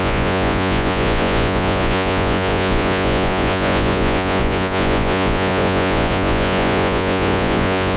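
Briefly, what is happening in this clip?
Steady wind rush on the microphone of a camera mounted on a motorcycle riding at speed, with motorcycle and road noise blended in underneath. It holds at one level, with no distinct engine note or gear changes standing out.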